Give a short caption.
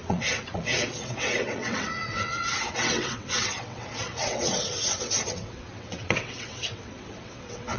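Soft pastel sticks rubbed and scraped across paper in many short, faint, repeated strokes.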